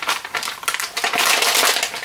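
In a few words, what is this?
plastic packaging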